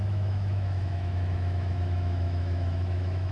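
An engine idling steadily with a low, even hum and no revving.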